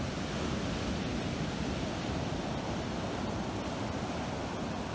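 Ocean surf breaking and washing up a pebble beach: a steady, even rush of waves.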